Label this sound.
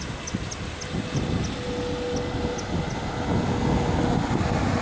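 traffic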